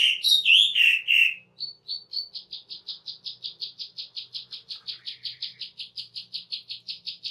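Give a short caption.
Asian glossy starling (cucak keling) calling: a burst of loud, harsh chattering notes.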